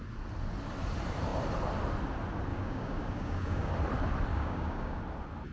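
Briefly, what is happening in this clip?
A small kei car passing close by and driving away down the street.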